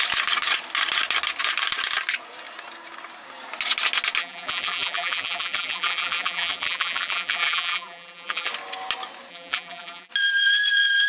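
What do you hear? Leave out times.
Card scraper drawn in repeated strokes across a hardwood board.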